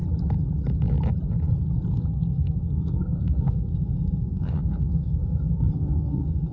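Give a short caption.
Mountain stream heard underwater: a steady low rumble of rushing current through a submerged camera, with a few faint ticks scattered through it.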